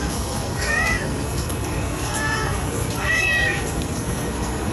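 A cat meowing four times, short meows that each rise and fall in pitch, about a second apart, fairly faint over a low background hum.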